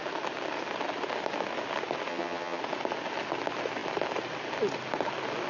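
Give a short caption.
Heavy rain falling steadily on leaves and grass, with many sharp, separate drop strikes close by.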